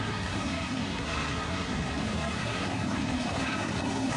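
Steady drone of a running engine that grows slightly louder near the end, with a few faint short high chirps over it.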